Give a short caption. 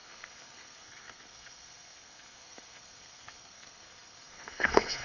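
Water sloshing and splashing around a wading angler's legs and hands as a snook is released.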